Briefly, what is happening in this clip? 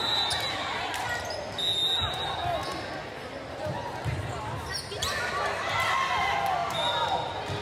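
A volleyball rally in a gymnasium: the ball being struck several times, sharp hits echoing in the hall, among players' and spectators' voices calling and talking.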